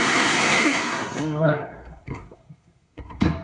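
Vitamix blender grinding dry whole oats into oat flour at high speed, switched off about a second in, its motor winding down with a falling pitch. A few short knocks follow.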